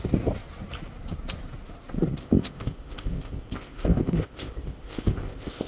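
Close-up chewing of a mouthful of rice with the mouth working, faint wet lip smacks and clicks coming at an uneven pace.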